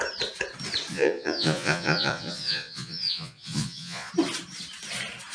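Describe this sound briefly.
Baby chicks peeping over and over in short, high, falling cheeps.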